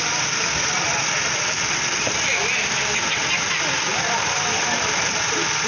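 An engine running steadily at idle, under the overlapping chatter of many people's voices.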